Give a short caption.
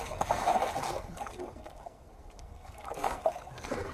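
Water lapping and slapping against the hull of a small wooden boat at anchor.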